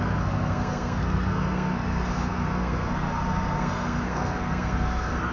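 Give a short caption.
Steady low hum of a running engine over a faint outdoor hiss.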